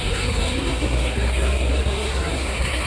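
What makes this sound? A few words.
RC car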